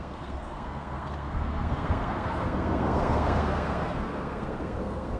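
A car passing on the road: its engine and tyre noise grow louder to a peak about halfway through, then fade away.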